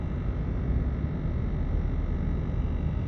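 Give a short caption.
Car driving along a smooth asphalt road, heard from inside the cabin: a steady hum of engine and tyre noise.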